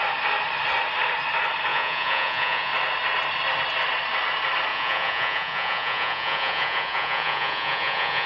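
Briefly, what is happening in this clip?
HO scale model train running on layout track, a steady rattling hiss of wheels and running gear.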